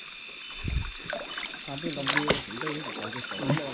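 Water sloshing and dripping around a small wooden boat on the water at night, with a few sharp knocks and splashes about halfway through. A steady high-pitched chorus of night insects runs underneath, and a low voice murmurs in the middle.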